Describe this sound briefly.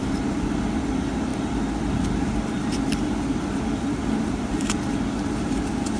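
Steady low background hum, with a few faint light clicks scattered through it.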